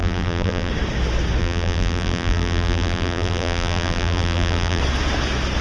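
Steady low rumble and hiss of a vehicle running, with no distinct events.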